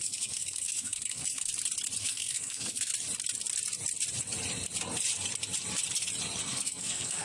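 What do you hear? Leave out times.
Double-shaft plastic shredder (Model 600) running under load, its toothed counter-rotating shafts breaking up rigid plastic grating and plate. The result is a continuous loud clatter of cracks and snaps over the steady running of the machine.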